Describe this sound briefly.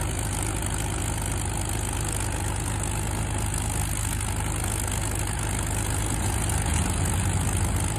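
De Havilland Mosquito's Rolls-Royce Merlin V12 piston engine running steadily at idle after start-up.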